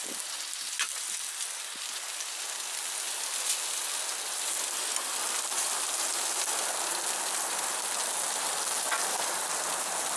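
Sausages sizzling on a hot barbecue grill grate: a steady hiss that grows a little louder, with one sharp click about half a second in.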